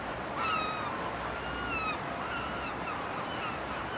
R. do Ouro, Porto, Portugal - Early morning in the Douro
This recording was captures in the early morning (6am) by the side of the Douro river, between the cities of Porto and Vila Nova de Gaia.